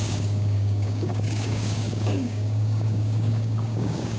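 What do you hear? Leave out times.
A small boat's engine runs steadily.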